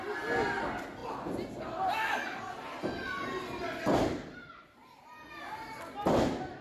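Two loud smacks of strikes landing between wrestlers in the ring, about halfway through and two seconds later, with fans shouting and calling out around them.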